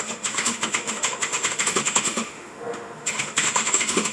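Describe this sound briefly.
Typing on an external mechanical keyboard.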